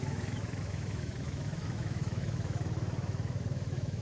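An engine running steadily at idle, a low drone with a fast, even pulse.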